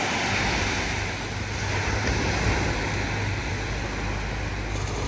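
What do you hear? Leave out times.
Sea surf washing on the shore, with wind rumbling on the microphone.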